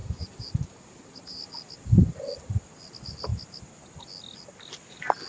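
Field crickets chirping in short, repeated high bursts, with a few low thumps. The loudest thump comes about two seconds in, and a brief sharper sound follows near the end.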